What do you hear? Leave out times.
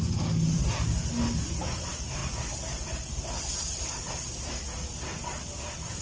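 Pork pieces sizzling on a wire grill grate over hot charcoal: a steady hiss with fine crackling.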